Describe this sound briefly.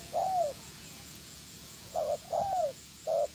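Spotted dove cooing: groups of short coos that rise and fall, repeated again and again with brief pauses between groups.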